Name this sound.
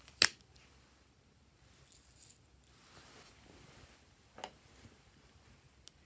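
objects handled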